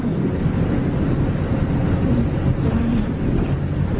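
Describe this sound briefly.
Inside a moving city bus: steady engine and road rumble.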